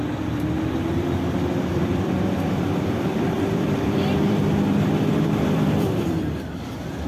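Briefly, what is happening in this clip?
Heavy truck's diesel engine heard from inside the cab as the truck pulls away. The revs climb slowly and the engine grows louder.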